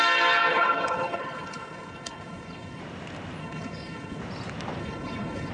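Diesel locomotive's air horn sounding a chord of several tones, loudest at the start and fading out about one and a half seconds in. After it, the low rumble of the approaching train slowly grows.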